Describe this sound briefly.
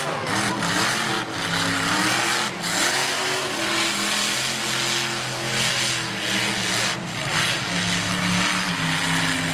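Monster truck engine revving hard, its pitch rising and falling again and again, with a few short drops as the throttle comes off.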